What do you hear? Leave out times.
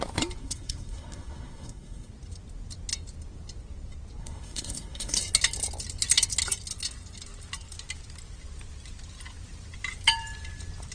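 Metal camping cookware and gear clinking and knocking in irregular light clicks.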